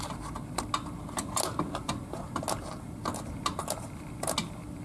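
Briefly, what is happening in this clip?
A budgerigar working its beak on the cage floor: small, irregular clicks and taps, at times several in quick succession.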